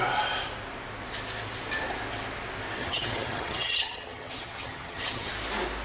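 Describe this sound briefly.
Scattered metallic clinks and knocks, some with a short ringing, as a motorcycle wheel with its brake disc is handled, turned over and laid flat on a concrete floor during wheel-bearing work.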